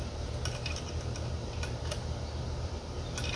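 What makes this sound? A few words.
mower parts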